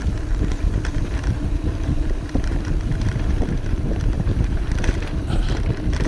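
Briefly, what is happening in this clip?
Mountain bike riding down a dirt singletrack: a continuous low rumble of the tyres over dirt and roots, with frequent short knocks and rattles from the bike as it rides over the bumps, and wind on the microphone.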